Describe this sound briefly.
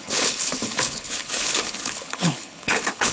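Footsteps crunching through dry fallen leaves and twigs, an irregular run of crackles and snaps.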